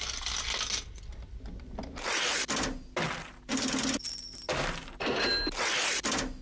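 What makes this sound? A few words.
metal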